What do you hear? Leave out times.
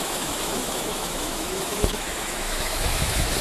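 Shallow stream rushing steadily over stones and gravel, a continuous even hiss of moving water.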